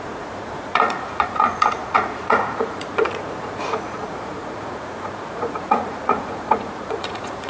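Sharp metallic clicks and taps as small metal parts, the print-head adapter boards and their screws, are handled against a UV printer's print-head carriage. There is a quick run of clicks from about a second in, then a few more near the end.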